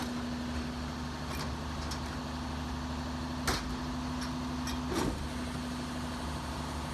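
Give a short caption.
A Mack MR garbage truck's diesel engine is held at raised revs to drive the hydraulics of its Leach rear-loader packer.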